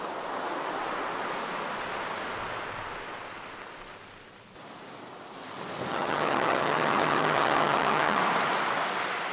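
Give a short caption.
Sea waves breaking and washing up a shore.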